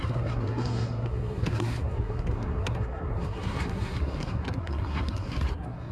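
Outdoor noise: a steady low rumble with scattered light ticks and taps throughout.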